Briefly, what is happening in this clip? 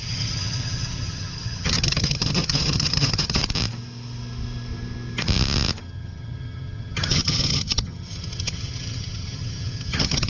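Wire-feed welder arc crackling in a string of short bursts as weld is built up inside a snapped steel pipe-fitting stub in a hydraulic control valve.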